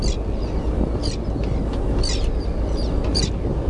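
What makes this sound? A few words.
bird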